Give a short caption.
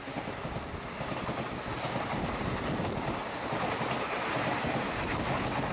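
WDP-4D diesel locomotive sounding its horn on approach.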